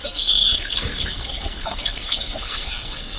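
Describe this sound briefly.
Small birds chirping now and then in short high calls over a steady background hiss.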